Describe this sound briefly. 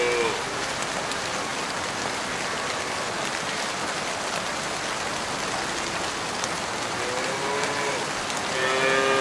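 Cows mooing several times over a steady hiss of rain.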